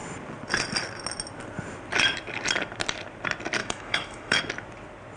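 Small hard craft pieces, beads, pearls and shells, clicking and clinking as they are picked up and handled: a scatter of light ticks, the sharpest about two seconds in.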